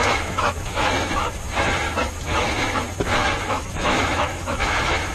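Golden retriever panting rapidly, about two to three breaths a second, as it climbs stone stairs.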